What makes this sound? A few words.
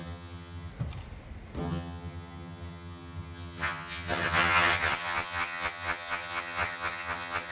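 applause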